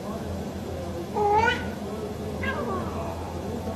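A baby's short high-pitched squeal about one and a half seconds in, followed about a second later by a fainter second squeal.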